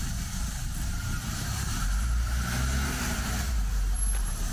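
Motor vehicle engine running close by as a deep, steady rumble, with a short rise and fall in pitch around the middle.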